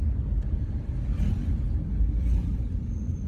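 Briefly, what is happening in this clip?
Low, steady rumble of a moving car's road and engine noise.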